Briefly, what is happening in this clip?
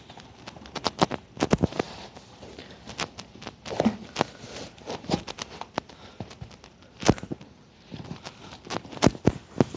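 Sneakers being handled and put on: shoe fabric and laces rustling and scraping as a foot is worked into a sneaker.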